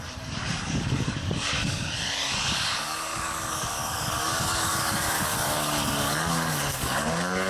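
Propeller engine of a radio-controlled Edge 540 aerobatic model plane in flight, its pitch sliding up and down as the plane manoeuvres. Near the end the pitch dips, then rises as the engine gets louder.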